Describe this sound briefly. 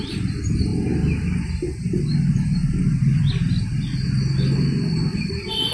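Marker pen squeaking and rubbing on a whiteboard while drawing.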